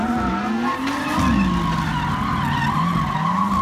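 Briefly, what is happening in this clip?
Drift cars sliding sideways, one a V8-powered BMW E30: the engines rev up and down over and over while the tyres squeal in long, steady screeches.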